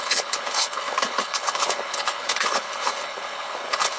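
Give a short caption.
Irregular clicks, clinks and rattles of small household items being handled and taken out of a kitchen cabinet.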